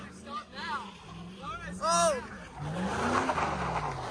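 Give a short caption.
A vehicle's engine revving up and down again and again as its tyres spin and slide on snow and ice in donuts, with brief squealing chirps from the tyres.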